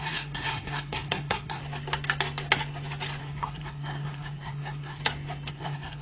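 Raw eggs being beaten with a metal spoon in a ceramic bowl: quick, irregular clinks and scrapes of the spoon against the bowl, over a steady low hum.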